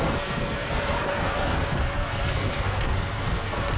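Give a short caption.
Wind rushing over the microphone of a camera on a moving mountain bike, a steady low buffeting, with the rolling noise of the bikes on asphalt underneath.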